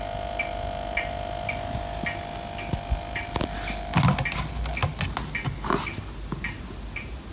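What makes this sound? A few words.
electrical hum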